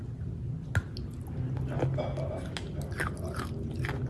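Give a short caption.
Close-up biting and chewing of chunks of chalk: many sharp, irregular crunches as pieces break off and are ground between the teeth, sped up, over a low steady hum.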